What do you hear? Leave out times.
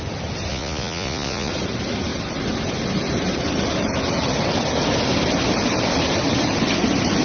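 A car drives through floodwater during heavy rain.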